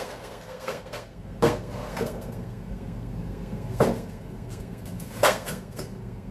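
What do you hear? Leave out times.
Metal clanks and knocks from an aluminium transmission oil pan and a metal can being handled on a workbench.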